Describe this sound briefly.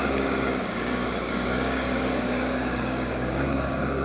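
JCB backhoe loader's diesel engine running steadily.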